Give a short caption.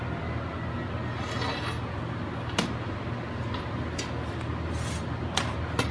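Metal rules and a long straightedge are handled on sheet metal on a workbench, over a steady shop hum.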